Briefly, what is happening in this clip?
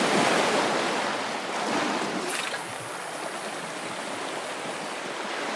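Sea waves washing against a rocky shore.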